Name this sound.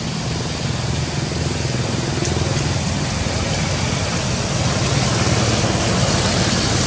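motor vehicle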